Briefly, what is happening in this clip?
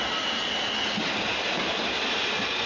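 R160-series New York subway train pulling into a station: steel wheels squealing on the rails in several high steady tones that shift pitch, over the rumble of the passing cars, with a fainter whine slowly falling in pitch as the train slows. The sound grows louder as the cars pass.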